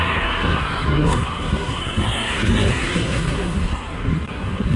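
A moving vehicle running steadily: a low rumble with irregular low knocks and an even hiss of running noise.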